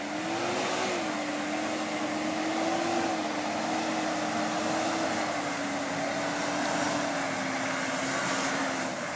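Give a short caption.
Four-wheel-drive vehicle's engine revving hard in repeated surges as it climbs a steep muddy track.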